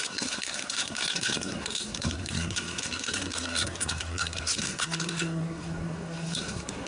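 Rapid, irregular metallic clicks and clacks of twirled metal blades, with a low droning tone that comes in about one and a half seconds in and fades near the end.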